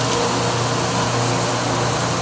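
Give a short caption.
A steady machine hum.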